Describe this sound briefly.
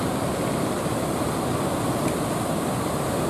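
Engines of several fishing boats running steadily at sea, blended with the wash of breaking surf.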